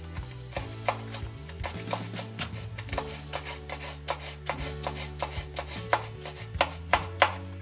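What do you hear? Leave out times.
Chef's knife dicing a red bell pepper on a wooden cutting board: irregular sharp knocks of the blade striking the board.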